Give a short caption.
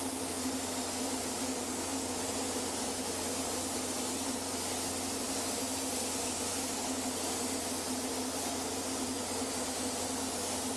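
Steady hiss of a compressed-air paint spray gun spraying a boat hull, over the constant hum of the booth's air-moving machinery.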